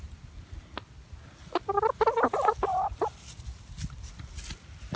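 Domestic hen clucking: a run of short, pitched calls about two seconds in, lasting a second and a half. A few sharp clicks fall before and after the calls.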